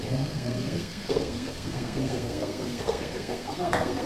11.03.2009 21:30 alteingesessene chinesische garküche in der maastrichter str., köln / old-established chinese food store